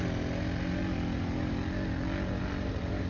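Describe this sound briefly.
CFMoto CForce 625 ATV's single-cylinder engine running under way, its pitch rising and falling with the throttle.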